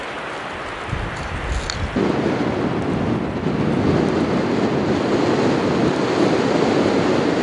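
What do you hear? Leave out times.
Wind buffeting the microphone: a rushing noise that rises and falls, shifting abruptly in level a few times, with scattered faint clicks.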